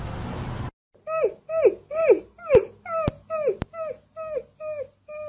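Husky-type puppy giving a run of short cries, about two a second, each dropping in pitch, becoming shorter and flatter toward the end. Before it, about a second of steady noisy rush that cuts off abruptly.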